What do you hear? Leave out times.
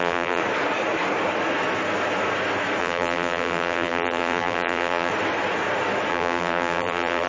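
V-KOF electric wire stripping machine running steadily, its motor driving the feed rollers and slitting blade as scrap cable is fed through.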